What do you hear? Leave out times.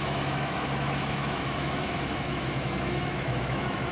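Kubota diesel engine of a tracked rotary tiller running steadily under load while tilling a muddy rice field, a constant drone with no change in speed.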